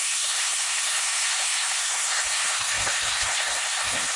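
Yogurt-marinated mutton sizzling steadily as it goes into hot oil in a non-stick pan. From about halfway, soft irregular knocks of the spatula and bowl against the pan.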